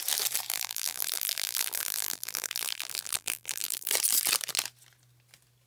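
Foil Pokémon booster pack wrapper crinkling as it is handled and torn open by hand, with many sharp crackles; it stops abruptly about four and a half seconds in.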